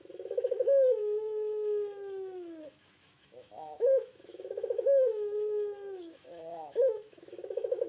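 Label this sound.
dove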